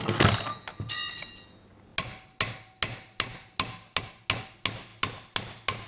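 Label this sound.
reciprocating saw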